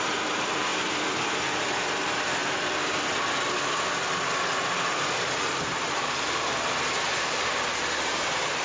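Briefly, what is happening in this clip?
Off-road vehicle engines working through deep mud, with sudden jumps in loudness where the footage cuts.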